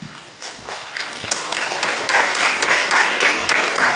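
Audience applauding, starting suddenly and growing louder over the first two seconds.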